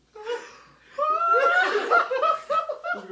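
Young men laughing hard. There are short bursts early on, then a long loud fit of rapid, pulsing laughter from just before a second in until near the end.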